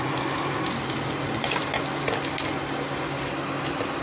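Slotted metal spatula clicking lightly against the kadhai and plate a few times as fried potato fritters are lifted out of the hot oil, over a soft sizzle of the frying oil and a steady low hum.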